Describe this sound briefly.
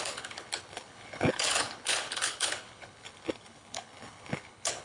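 The crank of a 1920s Monroe model K mechanical calculator is turned by hand, and its exposed gear train and mechanism clatter in a run of short bursts.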